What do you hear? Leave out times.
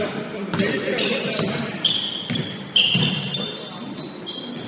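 Basketball game sounds echoing in a large gym: a basketball bouncing on the hardwood floor, short high sneaker squeaks, and indistinct shouts from the players.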